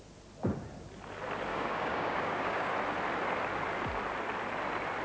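A single thud of a gymnast landing her vault on the mat, then an arena crowd applauding steadily.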